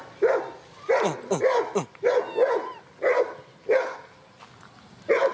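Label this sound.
dog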